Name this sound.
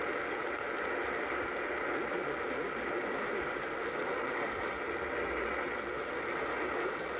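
radio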